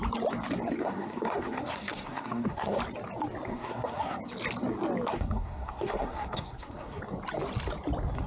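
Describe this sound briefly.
Kayak paddling on calm lake water: the paddle blades dip in with small splashes, and water drips and trickles off them between strokes.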